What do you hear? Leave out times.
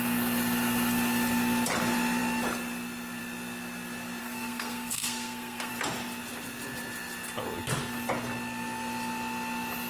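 Hunter Revolution tire changer's electric drive running steadily with a hum, turning the wheel as its mount heads work the new tire's beads onto the rim.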